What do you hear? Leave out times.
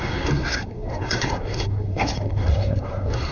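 Light clicks and rustling from hands handling the wiring and bimetal defrost thermostat at a refrigerator's evaporator coil, with a few sharper clicks.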